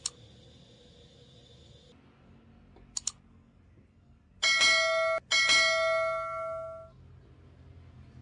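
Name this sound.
kitchen utensils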